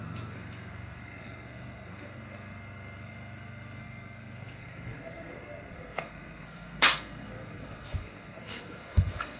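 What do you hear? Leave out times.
Steady electrical buzz made of several tones, under a few sharp knocks and clicks as a metal plate of rice is handled during hand-eating.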